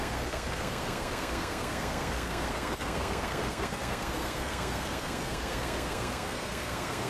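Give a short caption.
Loud, steady hiss of static from an analog FPV video link's audio channel, with no motor whine or other distinct sound standing out.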